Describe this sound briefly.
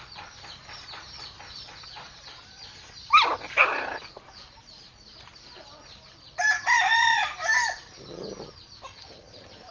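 A mother dog and her puppies eating together from one bowl, with faint chewing and lapping throughout.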